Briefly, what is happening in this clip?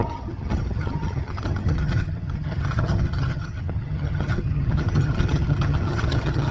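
Mountain bike ridden downhill on a rough dirt forest trail, heard from a camera on the rider: a loud, uneven rumble of tyres over dirt, roots and stones, with frequent knocks and rattles from the bike and wind buffeting the microphone.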